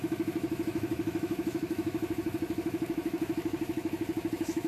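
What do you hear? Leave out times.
An engine running steadily at an even pitch, with a fast, even pulse.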